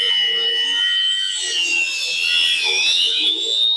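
Electric angle grinder with a thin cut-off disc cutting into the steel shell of a small refrigerator compressor. It gives a loud, steady high whine that sags in pitch as the disc bites, about three seconds in, then climbs back.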